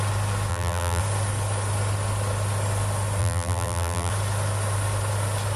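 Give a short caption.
Peterson mobile wood chipper running at a steady load, a loud even machine drone with a strong low hum under a dense rush of noise from the drum and the chips blowing out of the spout.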